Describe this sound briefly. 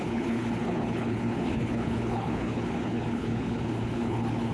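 JR West 223 series electric train standing at the platform, its onboard equipment giving a steady low hum with constant tones.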